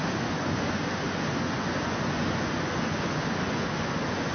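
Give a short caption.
Muddy flash-flood torrent rushing past in a loud, steady, continuous roar of churning water.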